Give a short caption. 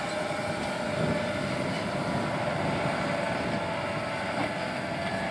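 White 4-225 Field Boss articulated four-wheel-drive tractor's Caterpillar 3208 V8 diesel running steadily under load while pulling an 11-shank chisel-plow mulch tiller eight inches deep through corn stubble.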